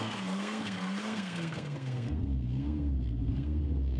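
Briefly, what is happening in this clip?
Turbocharged 2-litre 16-valve VW Golf Mk1 doing a burnout. The engine is held high and revved up and down in a quick wavering rhythm, with the spinning front tyres squealing.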